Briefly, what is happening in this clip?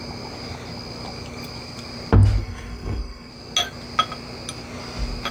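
Glass and bottle handling.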